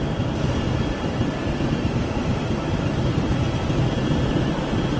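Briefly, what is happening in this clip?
Tour helicopter in cruising flight heard from inside the cabin: a steady engine-and-rotor drone with faint thin whining tones above it.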